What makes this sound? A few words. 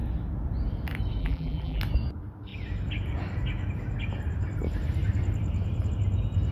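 ambience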